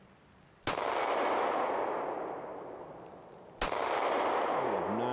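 Two shots from a Stoeger STR-9C 9mm compact pistol, about three seconds apart. Each shot is followed by a long echo that slowly dies away, with a faint clang from a steel target.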